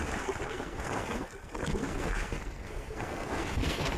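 Irregular water splashing from a hooked wels catfish thrashing at the surface beside the boat on a tight line, with a louder thump near the end.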